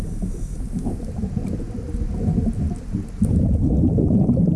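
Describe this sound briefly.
Scuba diver breathing through a regulator underwater: a low bubbling rumble of exhaled bubbles alternating with a faint high hiss on each breath in, about three slow breaths.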